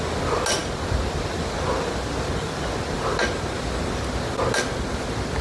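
Elliptical trainer being pedalled: three sharp metallic clicks from the machine, under a second in, at about three and a half seconds and near five seconds, over a steady low background noise.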